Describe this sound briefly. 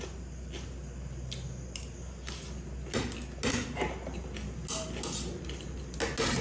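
Steel spoon and fork clinking and scraping on a ceramic plate while eating noodles: irregular sharp clinks.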